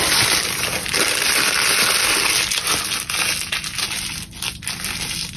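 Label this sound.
packaging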